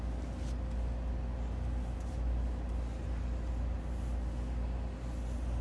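Steady low hum with a faint, constant higher tone held over it.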